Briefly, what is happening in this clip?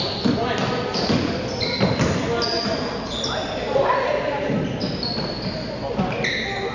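Basketball shoes squeaking on a hardwood gym floor and a basketball bouncing during a youth game, with voices echoing in the large hall.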